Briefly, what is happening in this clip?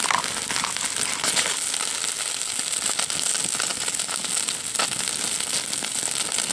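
Spoon stirring a thick noodle stew in a pot, with a steady sizzle and crackle and scattered clicks, a few of them sharper, as the spoon works through the pot.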